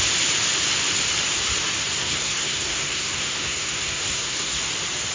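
Steady outdoor background hiss with a constant high-pitched shimmer, unchanging throughout, with no distinct events.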